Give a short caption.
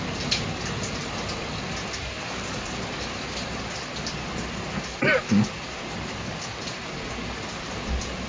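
Steady rain falling.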